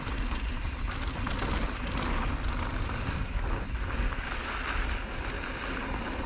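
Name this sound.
mountain bike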